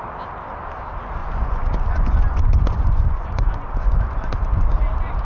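Wind buffeting the microphone with a deep rumble, gusting harder from about one and a half seconds in, with faint distant shouts from the pitch and a few sharp clicks.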